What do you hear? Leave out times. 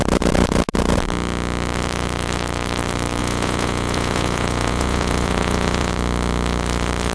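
Videotape playback static.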